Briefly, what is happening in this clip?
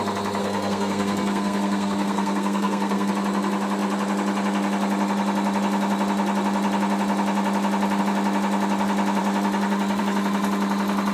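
Electric motor of a rack-and-cloth fruit press running with a steady, loud hum.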